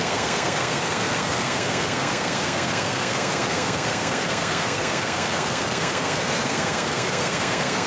Roaring River State Park - Flowing River
After a night of rains a previously dry river begins flowing heavily.
Recorded with a Zoom H5
Missouri, United States, 11 April 2022, 10:58